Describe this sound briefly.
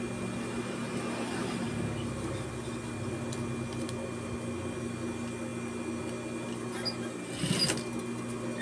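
Industrial sewing machine stitching a velcro strip onto fabric in several short runs.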